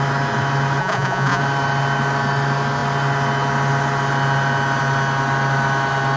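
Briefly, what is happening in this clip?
SilverCrest stand mixer's electric motor running steadily under the load of kneading sweet bread dough, a constant hum with a whine of several steady tones.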